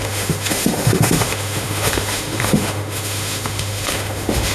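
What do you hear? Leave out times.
Bubble wrap being handled and folded around a box: irregular rustling and crinkling of the plastic sheet.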